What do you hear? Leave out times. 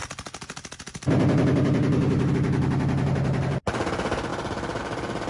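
Full-auto gunfire in three quick cuts.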